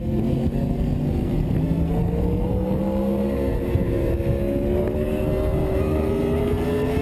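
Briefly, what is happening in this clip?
Aprilia Tuono V4's V4 engine heard from onboard at track speed, over heavy wind rush on the microphone.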